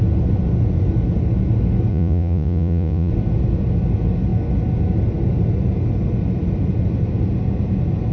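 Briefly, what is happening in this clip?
The GE90 turbofan engines of a Boeing 777-300ER at takeoff thrust, heard from inside the cabin.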